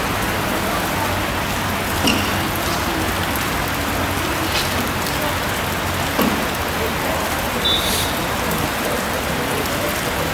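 A steady, even hiss like rain, with a few faint brief knocks and a short high-pitched tone near the end.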